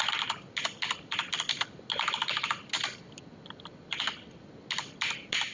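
Typing on a computer keyboard: quick runs of key clicks with short pauses between them.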